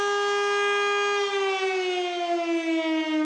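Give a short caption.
Federal Signal STL-10 outdoor warning siren sounding its daily noon test blast.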